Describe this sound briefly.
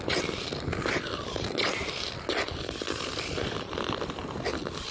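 Ice skate blades scraping and gliding over clear pond ice.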